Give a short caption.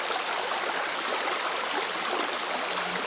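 Creek running high over its bed: the steady, even white noise of flowing water, with no changes or separate events.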